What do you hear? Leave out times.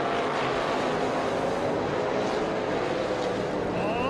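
Several dirt-track stock cars racing on a clay oval, their engines a continuous loud mix. Pitch glides up and down and the loudness swells and fades as cars pass and work through the corners.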